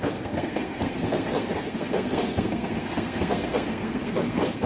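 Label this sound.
train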